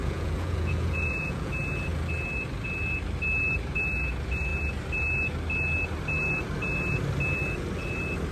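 Toyota FD25-6 forklift's four-cylinder diesel engine running steadily as the truck drives. From about half a second in, its reversing alarm beeps about twice a second, a short high-pitched beep each time.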